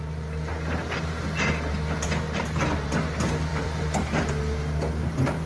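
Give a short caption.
Hydraulic crawler excavator running steadily, its engine hum and a held whine throughout, with irregular clanks and knocks from the bucket and arm as it scrapes and shapes an earth bank.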